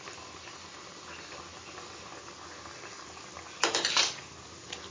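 Pav bhaji simmering at the boil in a non-stick kadai, with a soft steady bubbling and a few small ticks. About three and a half seconds in there is a short clatter of a utensil against the pan.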